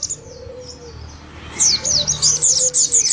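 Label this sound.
white-eye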